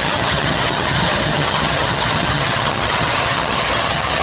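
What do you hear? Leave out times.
Dalfazer waterfall: a steady roar of water falling down a rock face and splashing, heard from close below.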